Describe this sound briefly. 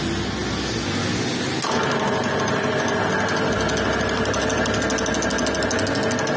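Drilling machine's electric spindle motor running with a steady whine.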